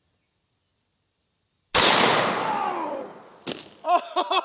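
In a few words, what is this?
rifle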